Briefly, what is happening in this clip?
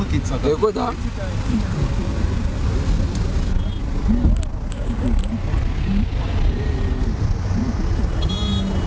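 Steady low rumble of a car driving, heard from inside the vehicle.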